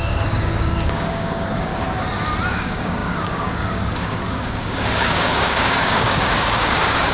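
Water washing and lapping around a small fishing boat's hull as it moves in to a mangrove bank, with wind on the microphone and a low steady hum beneath. The water noise grows louder about four and a half seconds in.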